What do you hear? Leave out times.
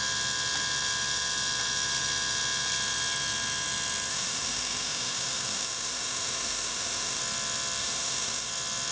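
Small liquid-circulation pump running steadily, a whirring motor hum with several constant whining tones over it, pumping water and air through the tank.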